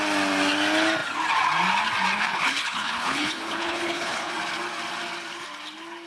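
Car burnout: an engine revving hard while the spinning tyres screech. The engine note holds, drops away about a second in, climbs in a few short rises, then rises and holds, and the sound fades near the end.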